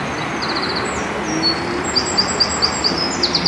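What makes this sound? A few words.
songbird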